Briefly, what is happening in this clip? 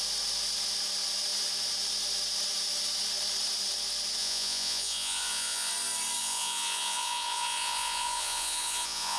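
Circular table saw running, its blade whining steadily.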